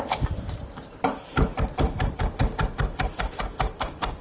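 Chef's knife chopping fresh basil on a wooden cutting board: a few scattered strokes, then from about a second in a fast, steady run of chops, about five a second, the blade knocking the board each time.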